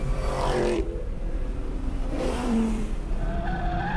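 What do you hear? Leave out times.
Honda Civic Si's K20Z3 four-cylinder engine heard from inside the cabin at track speed.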